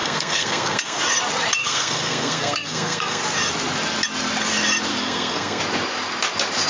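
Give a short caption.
Steady sizzling and crackle at a charcoal-fired dosa griddle, broken by sharp clinks and taps of metal utensils and steel plates, a few of them ringing briefly.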